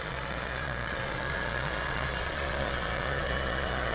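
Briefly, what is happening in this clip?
New Holland T6.165 tractor's diesel engine running steadily as it pulls an Amazone ZA-M fertiliser spreader across a field.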